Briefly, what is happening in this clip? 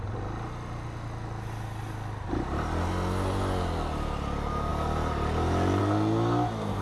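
Suzuki EN125 motorcycle's single-cylinder four-stroke engine running under way.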